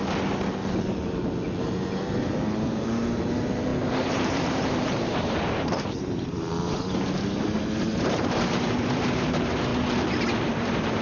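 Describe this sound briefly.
A motor vehicle engine running, its pitch slowly rising and falling.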